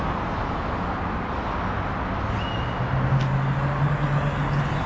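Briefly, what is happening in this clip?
Street traffic: car and bus engines running in a steady low rumble.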